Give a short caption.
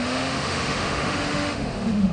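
Mitsubishi Pajero's engine revving under load as its tyres spin in deep slushy snow, with a hiss from the wheels.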